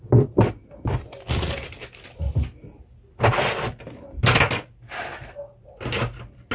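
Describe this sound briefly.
Clear plastic bag crinkling and tearing in two long rustling stretches as a model airliner is unwrapped, with scattered light clicks and knocks of handling the packaging in between.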